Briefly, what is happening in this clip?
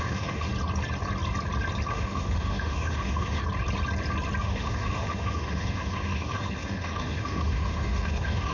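Aquarium air stones bubbling steadily in the tank water, over a low steady hum. There are a couple of soft bumps.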